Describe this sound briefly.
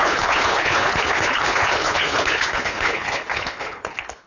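Audience applauding.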